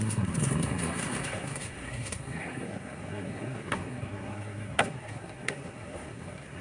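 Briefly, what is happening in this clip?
Noodles simmering in bubbling broth in a pan, with a steady hiss.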